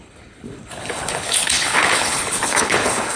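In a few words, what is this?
paper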